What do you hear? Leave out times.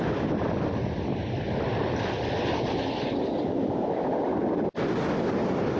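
Wind buffeting the microphone over surf washing across a rock ledge: a steady rushing noise, broken by a few brief gaps.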